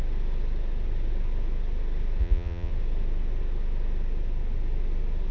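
Bus engine idling with the bus standing still, heard from inside the upper deck: a steady low hum with a noisy hiss over it.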